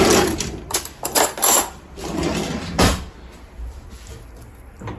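Kitchen handling noises while a fork is fetched: several short rustles and knocks, with a sharp clack about three seconds in.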